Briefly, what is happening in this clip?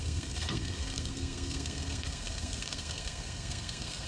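Tandoori chicken pieces sizzling on a hot gas-grill grate while metal tongs lift them off.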